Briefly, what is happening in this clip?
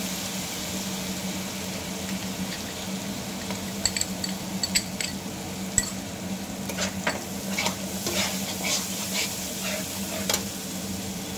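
Spice paste sizzling in hot oil in a non-stick kadai while a spatula stirs and scrapes it: the masala being fried down.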